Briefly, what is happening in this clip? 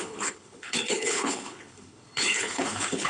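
Metal spatula scraping and clinking against a cooking pan while stirring thick chickpea and potato curry, in bunches of strokes with a few short pauses.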